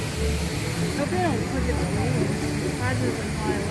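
People talking indistinctly in the background, short stretches of voices scattered through, over a steady low outdoor rumble.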